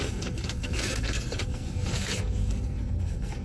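Paper rustling and crinkling in bursts over a low steady hum inside a car.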